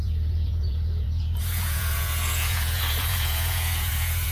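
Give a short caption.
Corded rotary tool running at speed with a steady motor whine, grinding a groove into a small carbon motor brush for a Mercedes auxiliary heater pump.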